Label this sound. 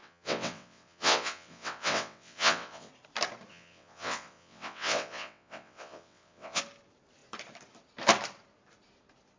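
plastic bottle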